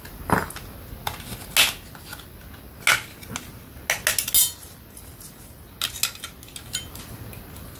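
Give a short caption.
Hard plastic case of a TV remote control being pried open at its seam.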